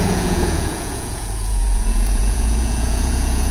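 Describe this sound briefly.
Crawler bulldozer's diesel engine working through brush.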